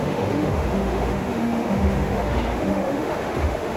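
Shallow river water rushing steadily over and between boulders, spilling through a small cascade.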